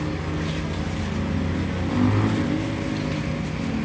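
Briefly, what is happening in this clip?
Motor vehicle engine running steadily.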